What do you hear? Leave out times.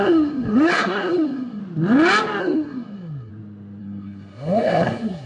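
Lexus LFA's V10 free-revving while parked.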